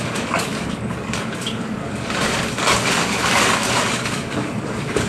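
Clear plastic bag rustling and crinkling as it is handled, with a few sharper crackles.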